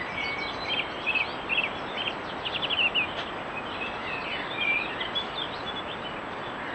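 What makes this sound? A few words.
birds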